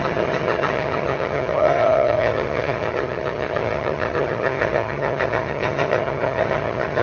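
Narrow-gauge steam train running away on the rails, its carriages rumbling. About one and a half seconds in there is one short steam whistle blast that slides up in pitch and then holds. Near the end the wheels click over the rail joints.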